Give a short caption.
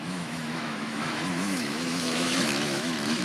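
Enduro motorcycle engines revving hard, pitch rising and falling over and over as the riders accelerate and shift gears through the turns of a dirt course.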